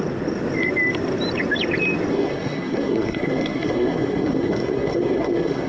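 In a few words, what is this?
insect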